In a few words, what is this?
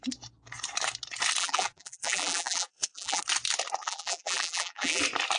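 card pack wrapper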